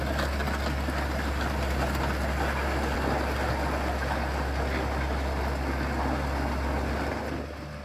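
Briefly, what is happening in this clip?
JCB JS130 tracked excavator's diesel engine running steadily while the boom, arm and bucket are worked on the hydraulics.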